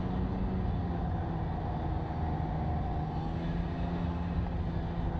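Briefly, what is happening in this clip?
Snowmobile engine running steadily while towing a loaded passenger sled.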